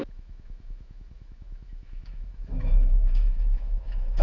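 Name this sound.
goat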